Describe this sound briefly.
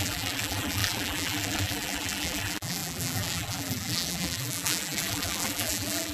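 Onions and brinjal frying in oil in a metal kadhai: a quiet, steady sizzle with fine crackling.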